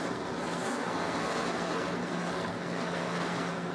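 Heavy rain pouring steadily, an even hiss with a faint low hum underneath.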